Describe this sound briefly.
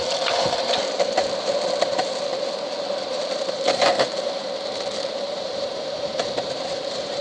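Mini longboard's wheels rolling over asphalt.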